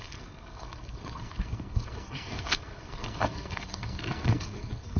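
Boots squelching through deep, sticky mud in a few slow, irregular steps, with dull thuds as each foot is pulled out and set down; the walker is bogging down in the mud.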